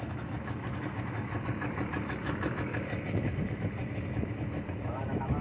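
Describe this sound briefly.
A 40 hp Yamaha outboard motor running steadily as the boat moves along.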